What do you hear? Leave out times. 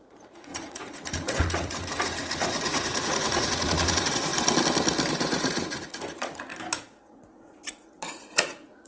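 Light clicks and fabric handling.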